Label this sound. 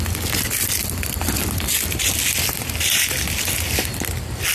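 leaf fire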